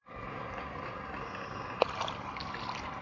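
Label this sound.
rice transplanter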